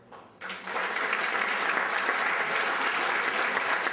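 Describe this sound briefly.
Audience applauding.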